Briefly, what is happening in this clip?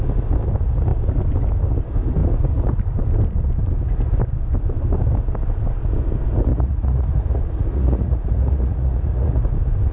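Steady, heavy wind rumble on the helmet camera's microphone while riding, with the Kymco Xciting 250i scooter's single-cylinder engine running underneath.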